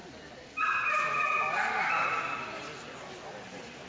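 A dog whining: a high, drawn-out whine begins suddenly about a second in and fades out within two seconds, over background chatter.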